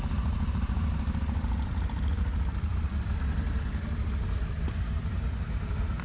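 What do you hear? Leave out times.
ATV engine running steadily under way, loud.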